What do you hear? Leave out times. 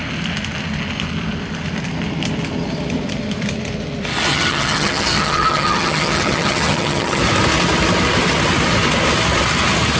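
N gauge model trains running on the layout's track: a faint low rumble of small wheels and motor.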